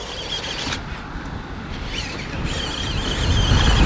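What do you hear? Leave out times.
1/12-scale MN Models RC crawler driving over loose gravel: its small electric motor and gears whine, the pitch rising and falling as the throttle changes, over the crunch of gravel under the tyres.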